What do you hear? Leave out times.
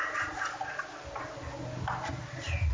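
Scattered sharp clicks and knocks of a television circuit board and its plastic parts being handled.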